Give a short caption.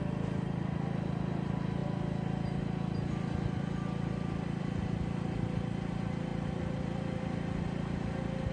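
An engine running steadily.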